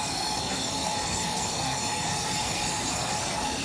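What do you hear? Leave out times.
FINE EX-Drill 300 excavator-mounted hydraulic rock drill hammering its drill rod into rock. It makes a loud, steady, rapid clatter with a high whine held over it throughout.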